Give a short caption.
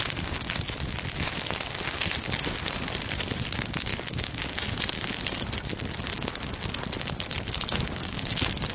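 Dense dry crackling and crinkling made of many small sharp snaps.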